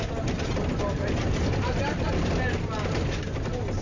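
Jelcz 120M city bus's diesel engine running steadily under way, heard from inside the bus, with frequent small rattles and clicks from the bus body.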